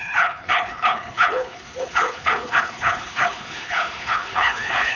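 Young Afghan hounds yelping in quick, repeated high yelps, about three a second, with drawn-out high whines at the start and near the end. These are eager sighthounds held at the start, wanting to be let go to chase.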